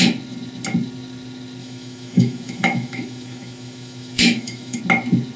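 Several sharp metallic clicks, one every second or two, the loudest near the end, as a steel pick pushes the spring-loaded accumulator valves in a Ford E4OD/4R100 aluminium valve body and they snap back: the sign that the valves move freely and are not stuck.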